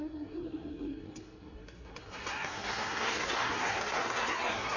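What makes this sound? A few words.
applause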